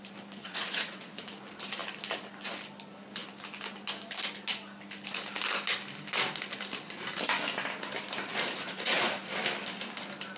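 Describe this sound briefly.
A clear plastic bag crinkling as it is handled and shaken out, while small plastic animal figures clatter and are shuffled on a tabletop, in a run of quick clicks and rustles.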